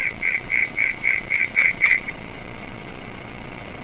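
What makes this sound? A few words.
duck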